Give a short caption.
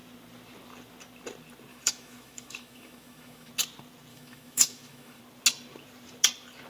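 Close-miked eating: chewing.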